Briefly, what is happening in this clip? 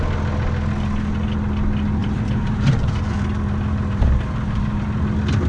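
Renault farm tractor's diesel engine idling steadily.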